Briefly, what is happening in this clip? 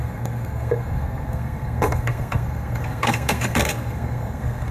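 A steady low rumble.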